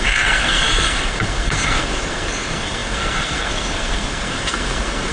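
Kayak paddle strokes splashing in fast creek water, with two sharp knocks a little over a second in, then a low steady wash of water.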